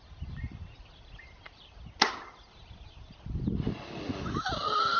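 A single sharp, very short shot about two seconds in, aimed at a ground squirrel, followed from about three and a half seconds in by a louder stretch of noise with a wavering pitched sound.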